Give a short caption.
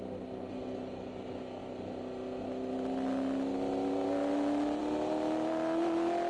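Ford 289 Windsor V8 of a 1964 Mustang race car at full throttle, heard from inside the cabin.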